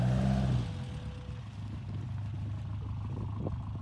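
Engine of a small off-road rally car running as the car drives slowly past, a steady low hum that is louder for about the first half second.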